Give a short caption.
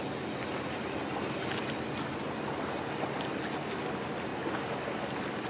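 Small waves washing against the breakwater's rocks over a steady engine drone.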